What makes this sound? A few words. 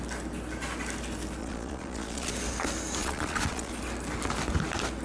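food handling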